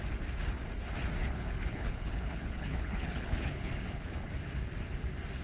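Wind buffeting the camera's microphone: a steady low rumble with a hiss of moving air over it, the hiss growing a little stronger about a second in.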